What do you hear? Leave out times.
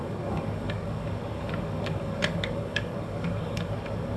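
Scattered light clicks and ticks of a screwdriver on the terminal screws as a thermal overload relay is fitted onto a three-phase contactor.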